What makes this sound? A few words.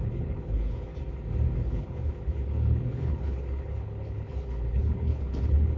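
clothing handling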